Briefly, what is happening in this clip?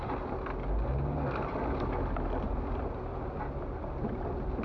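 Jeep Wrangler TJ's engine running at low trail speed, heard from inside the cab, with tyres crunching over a rocky dirt trail and the body and gear rattling.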